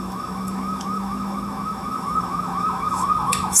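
Emergency vehicle siren in a rapid yelp, its pitch sweeping up and down about four times a second, over a low steady hum; it fades out as a man's voice begins near the end.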